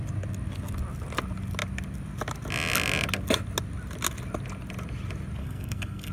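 Scattered clicks and rustles of plastic lure packaging being handled, with a brief scraping rustle about two and a half seconds in, over a steady low hum.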